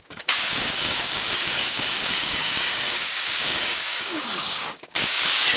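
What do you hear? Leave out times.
Angle grinder with a thin cutoff wheel cutting through steel plate, a steady grinding noise.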